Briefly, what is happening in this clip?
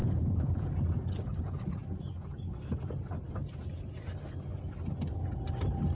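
Inside a car's cabin on a rough dirt road: a steady low rumble of engine and tyres with small rattles and knocks.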